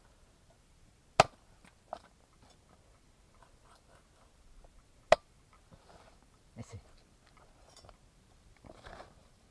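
A machete chopping through boiled chicken onto a wooden board: two sharp, loud chops, about one and a half seconds in and nearly five and a half seconds in, with a few softer knocks between and after.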